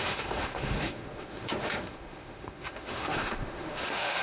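Rustling of cardboard, paper packing and a nylon camcorder bag as the bag is lifted out of a box and set on a table, with two sharp clicks a little before two seconds in and a scraping rustle near the end.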